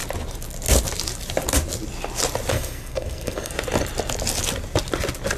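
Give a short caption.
Plastic wrapping and a trading-card pack crinkling and tearing as they are handled and opened, with scattered clicks and two sharp knocks.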